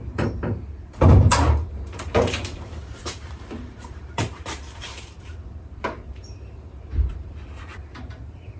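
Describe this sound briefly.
A Fox-body Mustang's steel hood being unlatched, raised and handled: a run of metal clicks and knocks.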